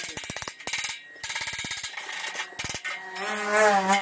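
Hand wire brush scrubbing slag off a fresh stick-weld bead on thin steel tubing in quick back-and-forth strokes. Near the end a wavering pitched ring or hum sounds for about a second and is the loudest thing heard.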